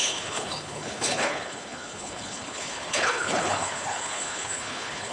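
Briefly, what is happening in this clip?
Car body assembly line noise.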